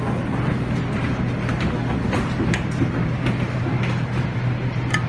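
Serving tongs and dishes giving scattered light clicks and clacks over a steady low hum.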